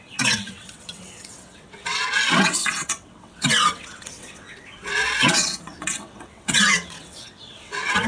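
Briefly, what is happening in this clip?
A Suzuki DR650 fork leg being pumped to purge the last of its oil, giving a string of about nine short, squelching, quack-like squawks as oil and air spurt out. It sounds like a duck spewing.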